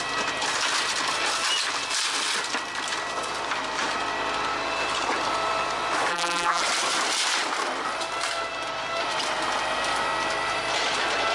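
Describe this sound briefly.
Wooden pallets and crates cracking and splintering as a hydraulic scrap grapple on a truck-mounted crane grabs and crushes them, the wood breaking under the grip alone, with repeated sharp cracks. A steady machine whine runs underneath.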